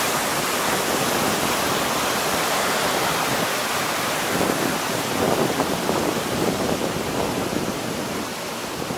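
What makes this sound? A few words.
ocean waves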